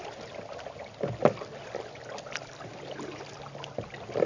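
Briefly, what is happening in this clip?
Kayak paddling on calm water: the paddle blades dipping and splashing with each stroke, with dripping water and short light knocks.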